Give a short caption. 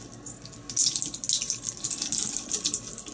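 Water splashing into a sink basin around the drain.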